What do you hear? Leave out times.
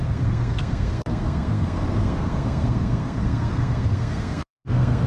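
Surf rolling in on the beach with wind on the microphone: a loud, steady rushing noise, heaviest in the low end.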